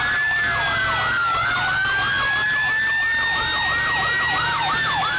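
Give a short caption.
Several fire truck sirens sounding loudly at once as the trucks pass.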